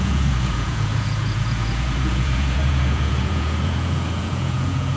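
Heavy diesel engine of a Pertamina fuel tanker truck running steadily under load as it climbs a steep hill, a deep continuous drone.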